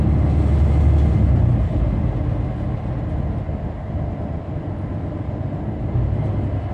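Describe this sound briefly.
Diesel engine of a New Flyer XD40 Xcelsior city bus running under way, its low note shifting in pitch and loudness as the bus speeds up and slows.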